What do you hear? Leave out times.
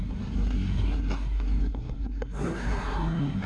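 A steady low hum with a few light clicks.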